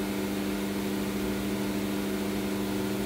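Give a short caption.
Steady low hum with a few constant low pitches and faint hiss: room tone.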